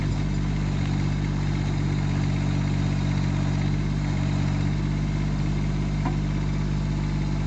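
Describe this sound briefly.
Massey Ferguson GC1710's small three-cylinder diesel engine running steadily while it drives the backhoe hydraulics digging out a tree stump.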